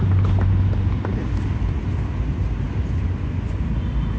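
The last few scattered hand claps die away in the first second, and then a steady low rumble of outdoor background noise is left.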